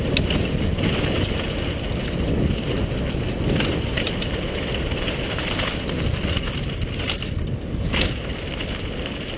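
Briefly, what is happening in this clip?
Wind buffeting the microphone and the rumble of a downhill mountain bike's tyres on a dirt trail at speed, with occasional sharp clicks and knocks.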